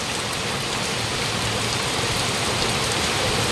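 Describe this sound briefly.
Heavy rain falling steadily.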